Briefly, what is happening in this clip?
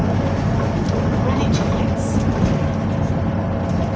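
Double-decker bus running on the road.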